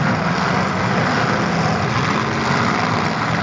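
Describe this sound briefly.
Several demolition-derby pickup trucks' engines running loud and revving, the pitch rising and falling over and over as the drivers push against each other.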